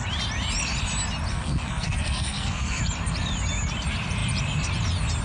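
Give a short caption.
Horse moving over an arena's sand footing: dull hoofbeats over a steady low rumble.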